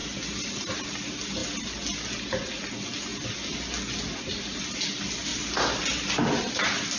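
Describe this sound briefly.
Onions sautéing in hot oil in a pan, a steady soft sizzle as they soften.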